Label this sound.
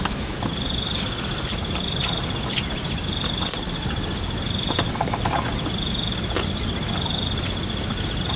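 insects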